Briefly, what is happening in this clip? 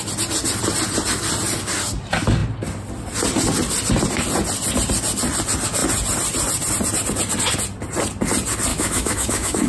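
Horsehair brush buffing pebble leather, working the protective coatings into a handbag.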